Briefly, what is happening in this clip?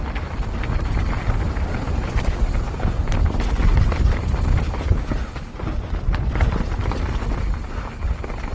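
Wind buffeting the microphone of a camera on a mountain bike rolling down a dirt singletrack, with tyre rumble on the dirt and scattered small clicks and rattles from the bike.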